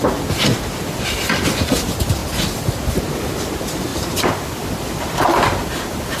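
Packaging being handled by gloved hands: a few light taps and paper rustles, then a louder rustle of cardboard and cloth about five and a half seconds in as the hands reach into the small box holding the webcam in its fabric pouch.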